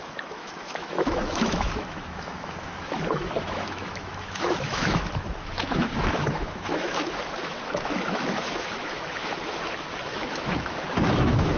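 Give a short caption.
Canoe paddle strokes in shallow river water: irregular swishes, splashes and drips as the canoe moves along.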